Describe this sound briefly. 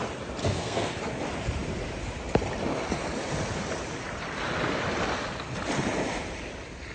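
Small waves lapping on a sandy shore with wind rushing over the microphone, swelling and easing by turns.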